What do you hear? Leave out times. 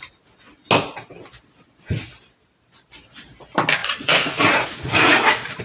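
American Tactical Omni Hybrid AR pistol parts being handled on a tabletop: scattered clicks, knocks and rubbing of metal and polymer as the upper receiver is worked and brought to the lower for reassembly. There are clusters of louder clatter.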